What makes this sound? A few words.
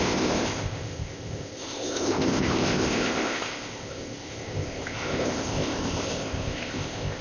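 waves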